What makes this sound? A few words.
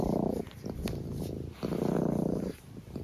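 cat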